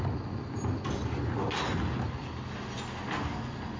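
Mercedes-Benz Econic bin lorry's engine running steadily while its Terberg OmniDEL lifts tip two wheelie bins into the rear hopper. A loud clatter comes a little under two seconds in as the bins empty, with a lighter knock about three seconds in.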